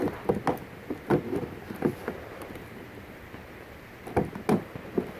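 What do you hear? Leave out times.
Scissors snipping and prying at the clear plastic window of a cardboard doll box: faint, scattered clicks and crinkles.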